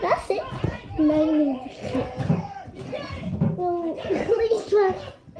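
Children's voices chattering and calling out at play.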